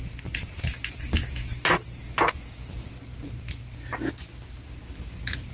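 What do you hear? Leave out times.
Light clicks and taps of plastic RC suspension links, screws and a hex key being handled on a workbench.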